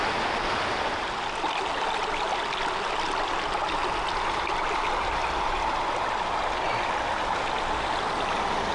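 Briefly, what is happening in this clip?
Water of a small freestone mountain stream rushing steadily over rocks.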